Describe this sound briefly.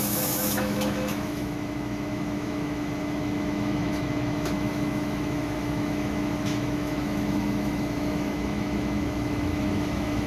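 An MTR M-Train metro carriage, heard from inside by the doors.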